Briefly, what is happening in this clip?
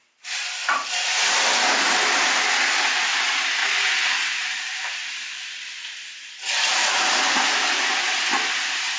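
Water ladled onto the hot stones of a Harvia sauna heater, hissing loudly as it flashes to steam.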